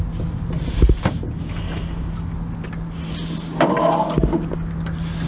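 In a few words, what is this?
rowing oars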